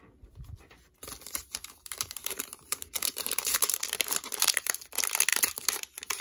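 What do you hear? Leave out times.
Foil wrapper of a Metal Universe hockey card pack being torn open and crinkled in handfuls of crackling.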